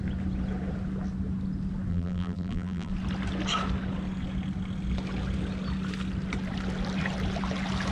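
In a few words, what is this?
waves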